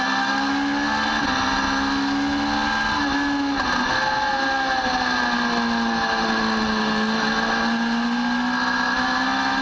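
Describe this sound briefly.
Sport motorcycle engine at track speed, its pitch rising under acceleration and falling as the bike slows for corners, several times over, with brief breaks at gear changes.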